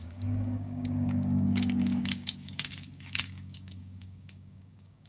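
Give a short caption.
Plastic packaging crinkling and rustling in the hands, with sharp clicks and taps of small parts and cords being handled, in two busy spells with a quieter gap between.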